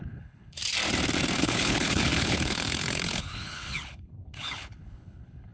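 Handheld cordless power tool run in bursts: one long loud burst of about two and a half seconds, then two short bursts, each with a rising whine as the motor spins up.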